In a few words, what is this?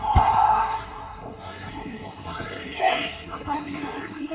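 football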